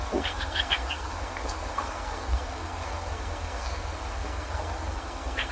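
Small birds giving short chirps, a quick cluster about half a second in and another near the end, over a steady low rumble of outdoor ambience.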